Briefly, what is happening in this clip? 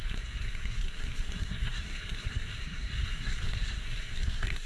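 Mountain bike riding a rough trail.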